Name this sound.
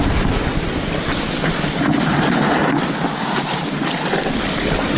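wind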